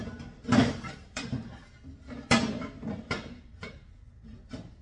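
Steel diamond-plate pieces knocking and clattering: about half a dozen sharp knocks with a short ring after each. The loudest come about a second in and again halfway through.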